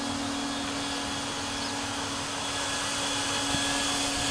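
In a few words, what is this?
machine hum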